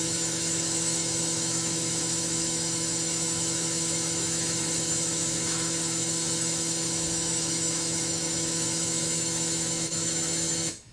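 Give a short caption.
Steady hiss with a faint electrical hum at several pitches, the empty audio track of a silent film with no soundtrack.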